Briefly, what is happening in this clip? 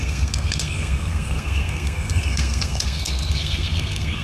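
Open wood fire crackling.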